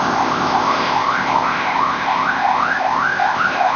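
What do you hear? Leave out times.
Heavy trucks and traffic passing on a highway, with a siren-like wailing tone over the engine and tyre noise.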